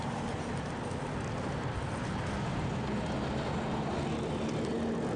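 Steady city traffic noise heard from a moving bicycle, with the low hum of a passing motor vehicle.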